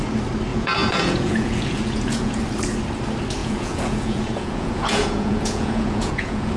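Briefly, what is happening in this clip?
Kitchen work: dishes and metal utensils clinking.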